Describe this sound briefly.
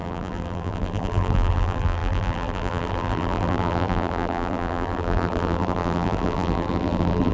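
City traffic.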